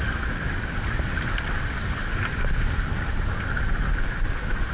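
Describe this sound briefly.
Wind buffeting the microphone on a small boat over choppy water, with a steady hiss over the rumble.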